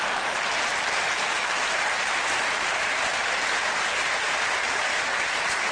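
Studio audience applauding: a steady, dense clapping.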